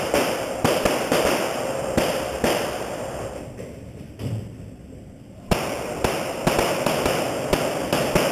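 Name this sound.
pistol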